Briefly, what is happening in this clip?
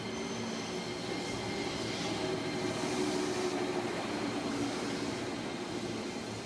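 JR 205-series electric train running into a station and braking to a stop. Its running whine slides down in pitch as it slows, with short high wheel and brake squeals, the last ones just before it halts.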